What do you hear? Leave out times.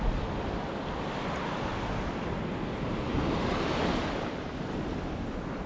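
Small waves breaking and washing up a sandy beach at close range.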